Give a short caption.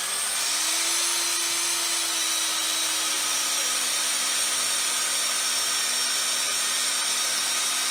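Portable metal-cutting bandsaw running steadily through a 50 mm round bar of hard turning steel: a steady motor whine with several tones over the hiss of the blade in the cut.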